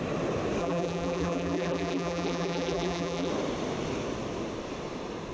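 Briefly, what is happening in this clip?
Ocean surf on a sandy beach.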